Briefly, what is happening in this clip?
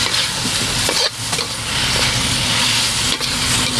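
Chicken stir-frying in a hot wok: a steady loud sizzle with a metal spatula scraping and knocking against the wok.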